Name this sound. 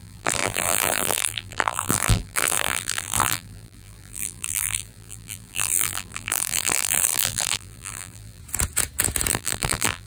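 plastic bag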